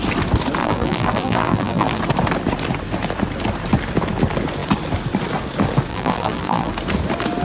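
Horses' hooves clip-clopping at a walk on a packed-dirt track, an uneven stream of hoofbeats from several horses, with one sharper knock about six and a half seconds in. A faint steady held note runs through the last couple of seconds.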